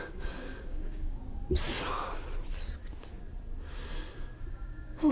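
A woman crying: a series of gasping, sobbing breaths with a few short voiced whimpers. The loudest gasp comes about one and a half seconds in and another near the end.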